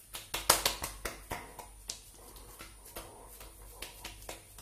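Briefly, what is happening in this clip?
Aftershave being slapped onto the face.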